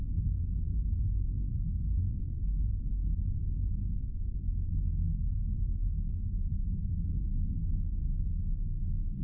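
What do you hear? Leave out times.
Steady low rumble of a van driving, heard from inside the cab: engine, tyre and wind noise at an even level.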